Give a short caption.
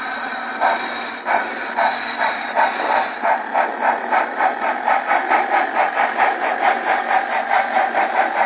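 Steam sound from a model steam locomotive's sound system. A hiss of escaping steam comes first.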